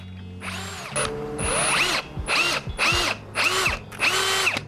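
AEG 18 V cordless percussion drill run in a series of short trigger pulls into wood, its motor whining up to speed and winding down each time.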